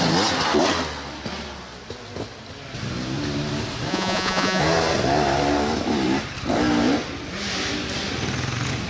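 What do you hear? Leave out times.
Enduro dirt-bike engines revving hard and unevenly, the pitch rising and falling again and again as the bikes labour up a steep, loose slope.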